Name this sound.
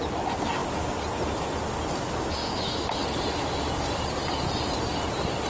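ambience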